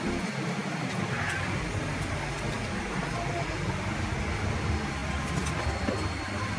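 Steady cabin noise of a Boeing 787-9 in flight: a constant rush of airflow with a low engine drone underneath.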